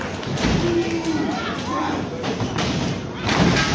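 Wrestlers' bodies hitting the canvas of a wrestling ring: several heavy thuds spread through the moment, the loudest near the end. Shouting voices come in between.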